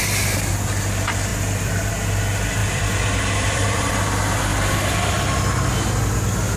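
Steady low mechanical hum, with two faint light clicks, one about a second in and one near the end.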